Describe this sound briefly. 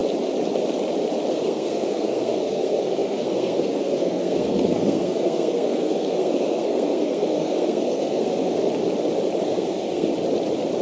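Steady rain falling on the eagle nest and the tree around it: a continuous hiss with faint scattered ticks of single drops.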